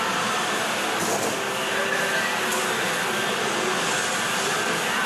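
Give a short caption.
Steady machine noise, a hum and hiss without change.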